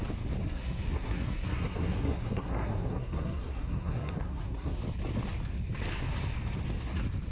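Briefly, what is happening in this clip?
Wind buffeting the microphone of an action camera during a fast mountain-bike descent, a steady heavy rumble, with the tyres rolling over a dirt trail and frequent short knocks and rattles from bumps.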